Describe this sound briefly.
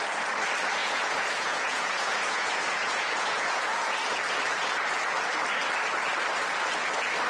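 Audience applauding.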